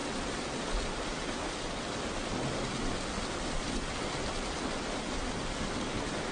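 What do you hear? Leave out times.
Heavy rain on a moving car, heard from inside the cabin: a steady hiss of rain beating on the roof and windscreen, mixed with the noise of tyres on the flooded road. A deeper rumble swells a few times.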